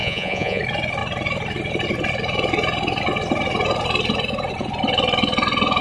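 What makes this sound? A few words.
tractor engine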